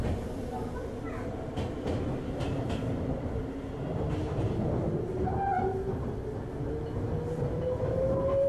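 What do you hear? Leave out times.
Tobu 8000-series electric train heard from aboard its motor car, setting off.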